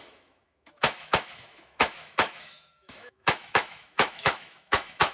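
Hand-cranked replica M1862 .58-calibre Gatling gun firing as its crank is turned: about a dozen sharp shots, mostly in pairs with uneven gaps between them.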